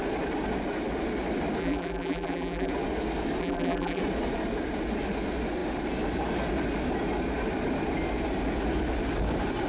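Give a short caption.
Norfolk Southern freight train's cars rolling past close by at speed, a loud, steady noise of wheels on rail that does not let up.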